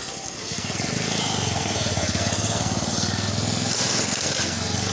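A small motorcycle engine running as the bike rides up close and passes, growing loud about a second in and staying close through the rest. A few short clicks or rattles come about four seconds in.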